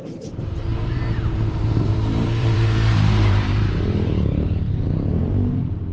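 Dirt bike engine held at high, steady revs during a wheelie, its pitch wavering in the second half.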